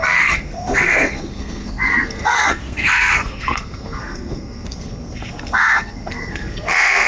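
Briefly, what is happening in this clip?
House crows cawing: a string of about eight short, harsh caws at uneven gaps.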